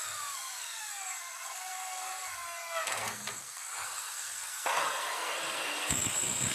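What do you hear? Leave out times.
Power drill driving screws into an aluminium door profile, its motor speeding up, holding and slowing down in about ten separate runs.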